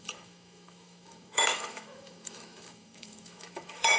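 A spoon knocking and scraping against a bowl of thick ham pâté. There are light taps throughout, with two sharp clinks, one about one and a half seconds in and a louder one near the end that rings briefly.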